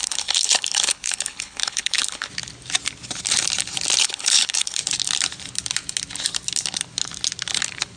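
Foil wrapper of a 2016 Donruss Optic football trading-card pack crinkling and tearing as it is pulled open and handled by hand, in an irregular run of sharp crackles.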